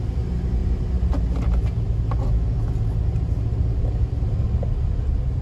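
Car travelling with its windows open, heard from inside on a phone's built-in microphone: a steady low rumble of engine, road and wind noise, with a few faint clicks about one to two seconds in.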